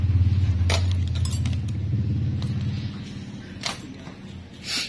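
A low rumble, loudest in the first two seconds and then fading, with a few sharp metallic clinks about one, one and a half and four seconds in, and a short hiss near the end.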